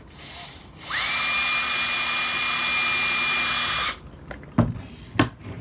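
Handheld power drill with a tiny bit drilling a small hole. The motor spins up quickly with a short rising whine about a second in, runs steadily for about three seconds, then stops. A few sharp knocks follow.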